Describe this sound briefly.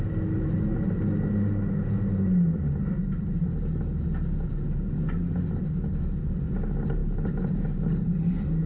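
Four-cylinder Econo4 race car engine running hard, heard from inside the stripped cabin.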